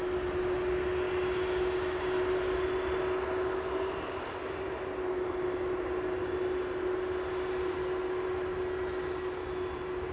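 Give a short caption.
Airbus A330-200 airliner's twin jet engines running at low power as it taxis, a loud, steady whine over a spread of engine noise.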